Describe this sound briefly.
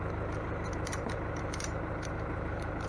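Irregular sharp metallic clicks and clinks, a dozen or more, over a steadily idling engine.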